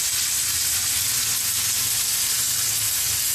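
Long beans, tomato and spice paste sizzling steadily in hot oil in a non-stick pan on a high flame, just after a splash of water has been added, while a silicone spatula stirs through it.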